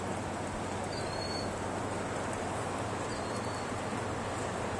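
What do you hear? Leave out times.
Steady rushing outdoor noise of wind and surf along the shore.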